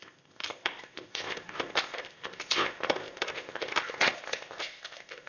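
Thin plastic water bottle crackling and crinkling as it is sawn in half with a knife: a quick, irregular run of sharp cracks.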